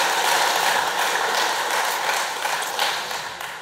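Audience applause in a hall, many hands clapping, dying away gradually until it has almost stopped near the end.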